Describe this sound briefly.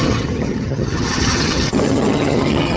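Drum drain-cleaning machine running, its spinning coiled steel cable rattling and scraping in a drain opening against the metal drain ring.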